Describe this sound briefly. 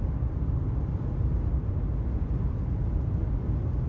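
Steady low road and engine rumble heard inside a car cruising at highway speed.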